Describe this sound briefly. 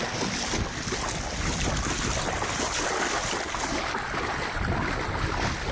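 Wind gusting over the camera microphone: a steady rush with uneven low buffeting.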